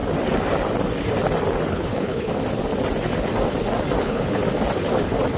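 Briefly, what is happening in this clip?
Steady road and wind noise from a car driving slowly, a rushing sound that swells a little a couple of times.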